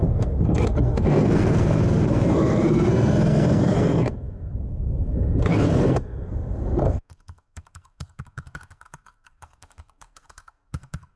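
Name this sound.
drill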